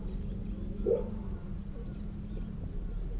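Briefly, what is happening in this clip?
Capybara making three short, soft low calls.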